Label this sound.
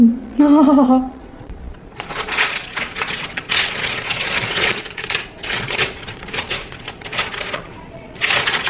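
wrapping sheet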